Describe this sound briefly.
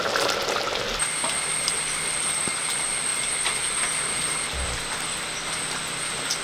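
Thick shallot-and-jaggery rice kanji bubbling and simmering in a clay pot over a wood fire, a dense hiss full of small pops and crackles.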